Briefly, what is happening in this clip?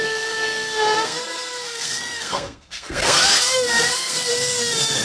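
Handheld power tool's motor running at a steady speed.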